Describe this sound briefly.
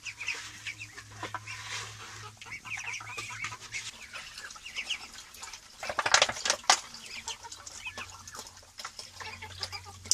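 A flock of young ducks calling and chattering as they crowd around and feed on wet mash. A few sharp knocks come through.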